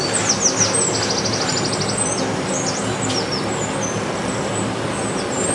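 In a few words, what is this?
dog brush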